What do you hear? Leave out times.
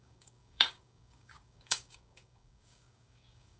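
Clear slime full of confetti sequins being stretched, kneaded and pressed flat by hand, making scattered sticky crackles and small pops.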